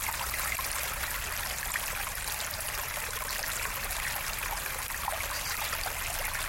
Oakville, Ontario Canada - Stream and Noise Pollution